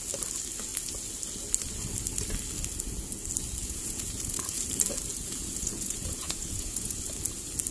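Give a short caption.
Sliced beetroot, carrot and onion frying in oil in a pan: a steady sizzle with fine crackling.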